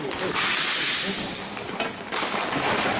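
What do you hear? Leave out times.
Hockey game play: long hissing scrapes of skates cutting across the playing surface, with faint knocks and distant players' voices underneath.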